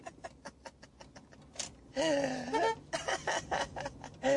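A man laughing hard: a run of quick, breathy laugh pulses, a longer pitched cackle that dips and rises about two seconds in, then more short pulses.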